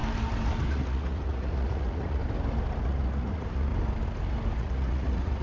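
1943 Fordson Model N tractor's 4.0-litre four-cylinder diesel engine running steadily, with a dense low rumble of fast, even firing pulses.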